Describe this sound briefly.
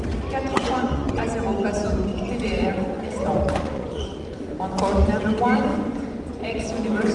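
Sports hall background: faint, overlapping chatter of distant voices in a large echoing hall, with a few sharp knocks or clicks.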